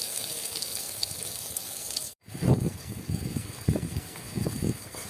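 Jackfruit fritters (bajji) deep-frying in hot oil, a steady sizzle. About two and a half seconds in the sound cuts off abruptly, and the sizzle then goes on more faintly under uneven low-pitched sounds as the fritters are ladled out.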